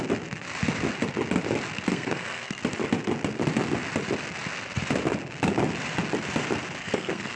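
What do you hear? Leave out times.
Aerial fireworks display at full intensity: shell bursts bang in quick, overlapping succession, over a continuous crackle.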